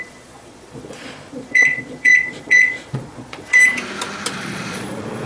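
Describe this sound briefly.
Daewoo combination microwave oven in use. The door shuts with a few knocks, and the control buttons are pressed with short beeps.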